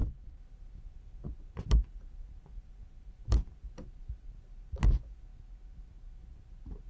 Ceiling Light Switch on 1990 Volvo 240 Sedan
The ceiling light switch being flicked on a 1990 Volvo 240 DL sedan.
1990s, vintage, vehicle, volvo, 1990, volvo-240, car, cars, old-car, light, old-cars, 90s, switches, 1990s-car, light-switch, automotive, 240, antique-car, switch, nineties, vintage-car